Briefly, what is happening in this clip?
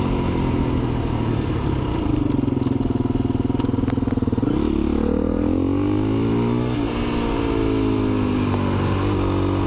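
Husqvarna FE 350 single-cylinder four-stroke enduro engine under way, its pitch rising and falling as the rider works the throttle and gears.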